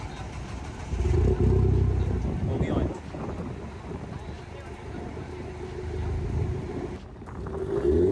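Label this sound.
car engine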